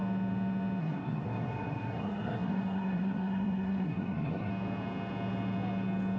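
Fokker 100's rear-mounted turbofan engine running at climb power, heard inside the cabin right beside it: a steady, loud drone with a strong low hum and a stack of steady higher whining tones.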